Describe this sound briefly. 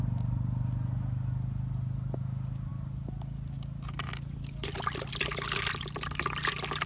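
A small freshly caught fish flapping and splashing in shallow water in a plastic bucket.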